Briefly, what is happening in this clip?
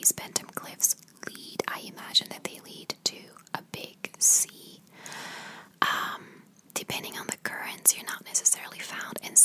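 A woman whispering close to the microphone, talking on with only brief pauses.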